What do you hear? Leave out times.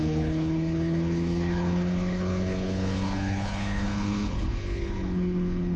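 Race car engine under load, recorded onboard. It holds a steady high pitch.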